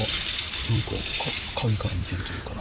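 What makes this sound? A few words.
male voice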